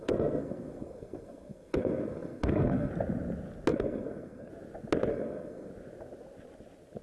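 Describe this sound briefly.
Aerial fireworks going off in a steady string of sharp bangs, each dying away in a rumbling echo.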